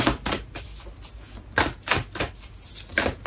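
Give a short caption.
A deck of oracle cards being shuffled by hand: a long run of quick, irregular card flicks and rustles, bunched in short clusters with brief pauses.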